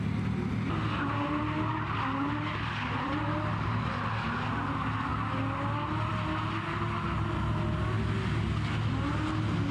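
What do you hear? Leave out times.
Two Nissan 350Z drift cars sliding in tandem: engines revving up and down as the throttle is worked, over a steady hiss of tyres skidding and squealing.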